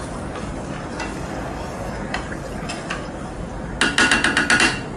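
A spoon stirring sugar syrup in a stainless steel saucepan, with faint scattered clinks against the pan. About four seconds in, a quick run of eight or so sharp clicks lasting under a second as the spoon knocks against the pan.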